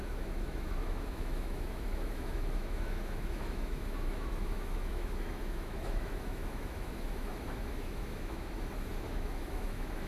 Dongmen - in the MRT Station